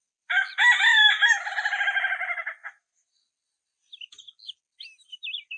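A rooster crows once, loud, for about two and a half seconds. Then, from just past the middle, an oriental magpie-robin gives a few short, quick whistled notes.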